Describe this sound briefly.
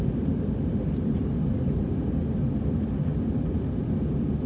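Airbus A320 in flight after takeoff, heard from inside the cabin: engine and airflow noise as a steady, even low drone.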